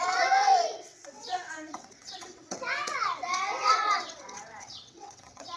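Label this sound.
children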